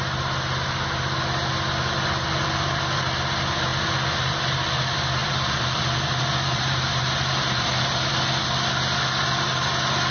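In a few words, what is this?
freight train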